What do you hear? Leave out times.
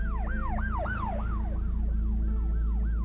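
Several emergency sirens sounding together in quick rising-and-falling sweeps that overlap one another, over a steady low rumble.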